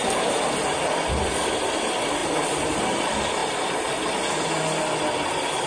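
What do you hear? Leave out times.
Small electric motors, hydraulic pumps and gearing of radio-controlled scale excavators and trucks running, a steady mechanical whirring with a faint steady whine and a few sharp clicks.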